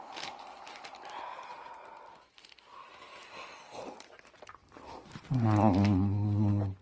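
Paper burger wrapper crinkling as a burger is handled and bitten into, with soft chewing. Near the end a man hums a long "mmm", the loudest sound.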